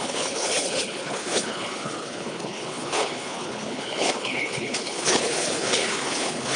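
Outdoor natural ambience with a few short, high chirping calls that glide downward, one of the clearest about three and a half seconds in, and scattered sharp clicks or rustles.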